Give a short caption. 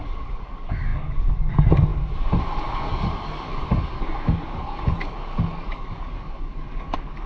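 A nylon cast net being shaken out by hand, with scattered soft thumps and rustles as small fish drop and flap, over a steady rush of wind and surf.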